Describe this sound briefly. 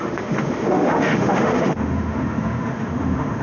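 Vehicle driving slowly over a rutted dirt track, heard from inside: a steady rumble with scattered knocks and rattles from the bumps.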